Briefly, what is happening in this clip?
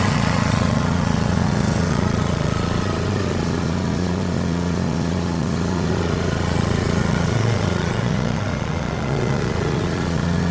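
John Deere E100 ride-on lawnmower's engine running steadily as the mower is driven.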